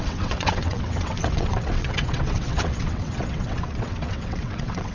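Mule teams' hooves clopping on the asphalt as covered wagons roll past, with irregular knocks and rattles over a steady low rumble of wheels on the road.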